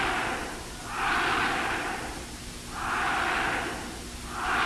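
A huge massed crowd chanting in unison, the roar swelling and fading in regular waves about every second and a half.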